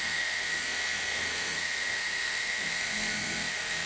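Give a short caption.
Motor and propeller of a radio-controlled flying-wing model aircraft in flight, heard up close from a camera on the plane: a loud, steady high whine over a rush of air, its pitch shifting slightly a few times.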